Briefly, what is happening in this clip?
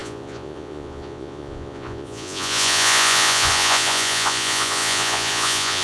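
A coated tilapia fillet laid into hot frying oil: a few clicks and knocks of handling.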